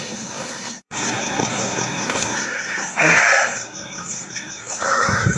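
Crickets chirping in a steady run of short high pulses, about five a second, over a faint continuous high tone. A short breathy sound comes about three seconds in, and the sound cuts out for an instant about a second in.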